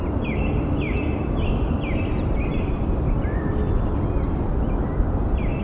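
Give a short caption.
Outdoor ambience.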